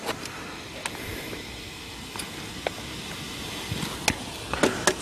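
Barocook flameless self-heating cooker reacting strongly: a steady hiss of steam escaping, with a few scattered small clicks.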